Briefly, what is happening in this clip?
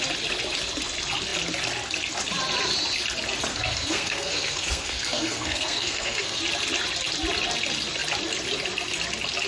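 Water running and trickling steadily.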